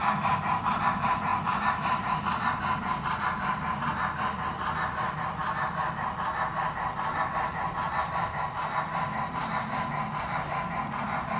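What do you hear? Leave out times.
Model steam locomotive and its train running by, with a steady, fast, rhythmic chuffing over the rolling of the cars, slowly getting quieter as it pulls away.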